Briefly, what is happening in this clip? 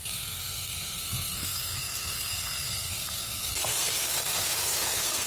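Jaraqui fish frying in hot oil in a plow-disc pan.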